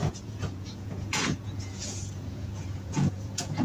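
A thin base sheet being laid into a wooden baby cot and pressed down, giving a few light knocks and taps against the wooden frame. The sharpest comes about a second in, and two duller ones come near the end.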